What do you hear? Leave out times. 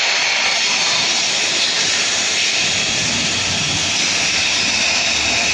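Welding arc of an automatic gantry welding machine giving a steady hiss.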